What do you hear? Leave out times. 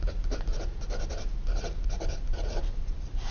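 Mechanical pencil writing on lined notebook paper: short runs of quick scratching strokes.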